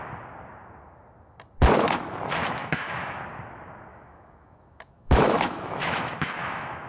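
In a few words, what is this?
rifle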